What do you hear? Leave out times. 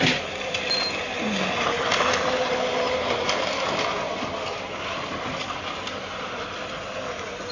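Battery-powered toy train running around plastic track.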